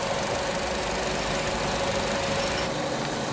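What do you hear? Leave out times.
Cinema film projector running: a steady mechanical whirring noise with a constant hum.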